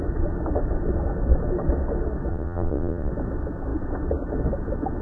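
Underwater ambience in shallow surf: a steady low rumble of moving water with many small scattered crackling clicks.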